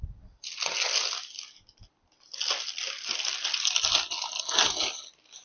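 Clear plastic saree packaging crinkling and rustling as the bagged sarees are handled, in two stretches: about a second long, then nearly three seconds, with a low thump just before the first.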